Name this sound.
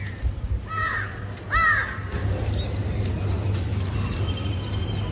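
bird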